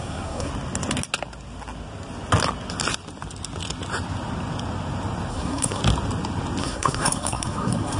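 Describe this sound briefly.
Diagonal cutters snipping the connector clip off the red and black wires of a GPS tracker harness: a few sharp clicks.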